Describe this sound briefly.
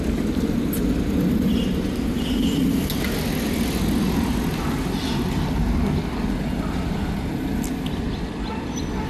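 Steady low background rumble of city ambience, with faint scattered clicks and knocks.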